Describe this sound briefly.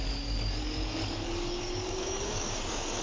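Jet engine turbine spooling up: a whine that rises slowly in pitch over a deep rumble.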